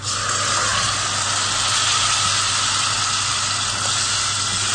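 Puréed tomatoes hitting onions frying in hot ghee, setting off a loud sizzle that starts suddenly just after the pour begins and then holds steady.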